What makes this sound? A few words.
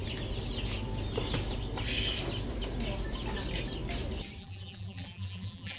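rooster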